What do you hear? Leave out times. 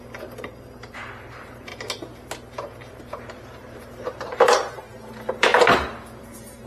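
Scattered clicks, taps and knocks of tools and service equipment being handled and set down.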